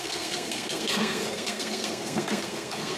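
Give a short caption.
Dining-room background at a buffet: scattered clinks of dishes and serving utensils over a steady hum.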